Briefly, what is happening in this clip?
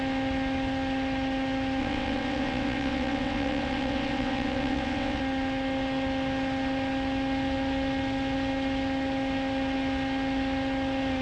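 Electric motor and propeller of a Caipi II FPV model aircraft at steady cruise throttle: a constant whine over a rush of wind noise at the onboard camera.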